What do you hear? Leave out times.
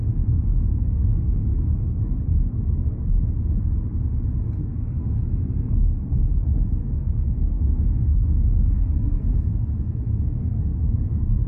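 Steady low rumble of a moving car heard from inside its cabin: road and tyre noise with the car's running gear, no distinct events.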